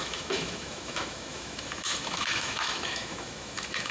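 Light, scattered clicks and taps of a hex driver and small screws against the plastic chassis of a Traxxas 4-Tec RC touring car as screws are driven in, about half a dozen, the sharpest a couple of seconds in.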